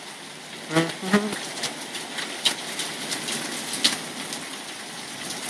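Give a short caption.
Steady heavy rain hissing down.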